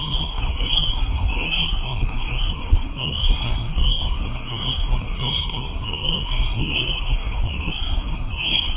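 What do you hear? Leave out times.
Osprey calling.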